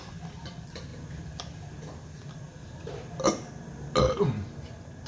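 A man burps loudly about four seconds in after finishing a meal, the burp falling in pitch. A few short clicks come before it.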